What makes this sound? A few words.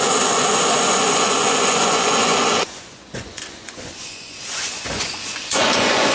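butane torch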